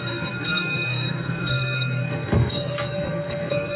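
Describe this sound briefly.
Longcase clock striking the hour: a whirring strike train.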